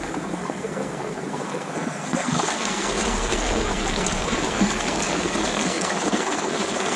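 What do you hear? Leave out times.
Water lapping and trickling against the tubes of an inflatable pontoon boat moving across a pond.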